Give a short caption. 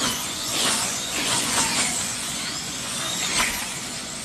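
Electric slot cars racing on a multi-lane track.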